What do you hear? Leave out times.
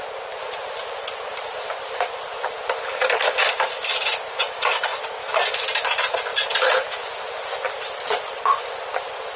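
Irregular metal clicks, clinks and light knocks of a metal light bar and its mounting hardware being handled and fitted against the bumper mounting tabs.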